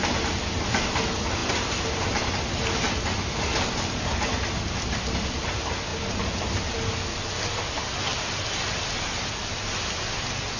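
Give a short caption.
Steady rain falling on a wet road, with motorbikes and cars passing through the water.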